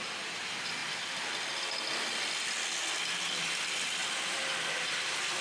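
Hornby/Tri-ang OO gauge model trains running on the layout track: a steady whirr of small motors and wheels on rail, growing louder about one and a half seconds in as a small red tank locomotive with a short goods train passes close by.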